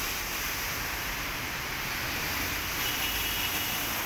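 Steady city road traffic: cars, vans, trucks and a motorcycle driving past, a continuous wash of engine and tyre noise.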